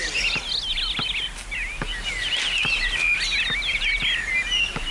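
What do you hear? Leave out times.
Many small birds chirping at once in a dense, continuous chatter, with scattered sharp clicks or knocks over it.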